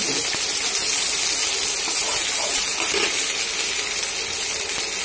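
Sliced onion, garlic and tomato sizzling steadily in hot mustard oil in a non-stick kadai, stirred with a wooden spatula. The spatula knocks against the pan a few times, loudest about three seconds in.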